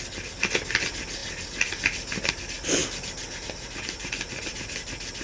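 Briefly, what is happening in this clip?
A felt-tip marker scribbled rapidly back and forth on a brown paper bag, a run of short, faint scratchy strokes as the paper is coloured in over and over.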